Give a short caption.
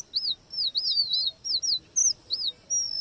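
Red avadavat (strawberry finch) singing.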